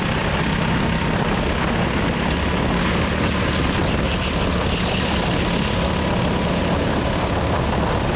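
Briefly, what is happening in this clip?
Go-kart engine running hard through a practice lap, heard from on board; its note drifts up and down a little over a loud steady roar of engine and air noise.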